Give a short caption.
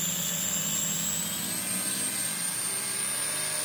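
RC car doing a burnout on the spot: its motor spins the wheels up to a high, steady whine over the rumble of the spinning tyres.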